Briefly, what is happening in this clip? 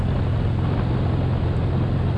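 Harley-Davidson Iron 883's air-cooled V-twin engine running as the motorcycle is ridden.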